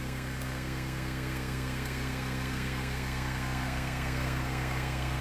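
Steady low electrical hum with even overtones, getting slightly louder as it goes on.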